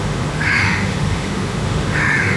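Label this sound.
bird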